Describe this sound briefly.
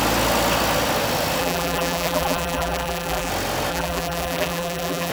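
Diesel engine of a JCB 3DX backhoe loader running under working load, its note rising and falling as the front loader bucket works loose soil.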